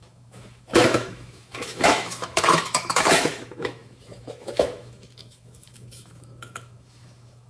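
A small metal tin case being handled, giving a quick run of sharp clacks and clinks between about a half and four and a half seconds in.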